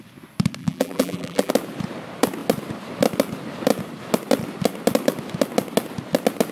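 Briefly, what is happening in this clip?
F2 consumer firework cakes firing in rapid volleys of shots and bursts.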